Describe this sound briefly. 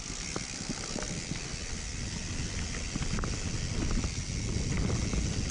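Mountain bike descending a rough dirt trail: tyres rumbling over the ground, with the bike rattling and clicking over bumps throughout.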